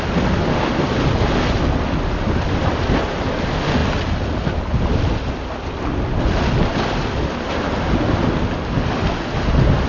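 Choppy sea waves washing and breaking against a rocky shoreline, with strong wind buffeting the microphone into a heavy low rumble.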